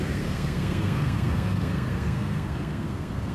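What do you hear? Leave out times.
Evening street traffic, mostly motorbikes with some cars, passing close by as a steady low engine rumble, with short high-pitched sounds scattered through it.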